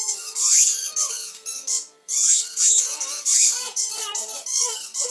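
A dog howling on a long, faint, steady note, under a rapid string of short, high-pitched squeaks that come in quick bursts, several each second.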